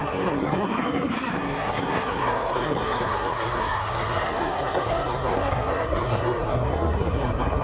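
Boeing 737-300 jet's two CFM56-3 turbofan engines at takeoff thrust, a loud steady rush of jet noise as the airliner rolls down the runway and lifts off about three and a half seconds in.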